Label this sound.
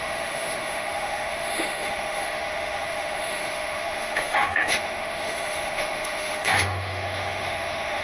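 garbage truck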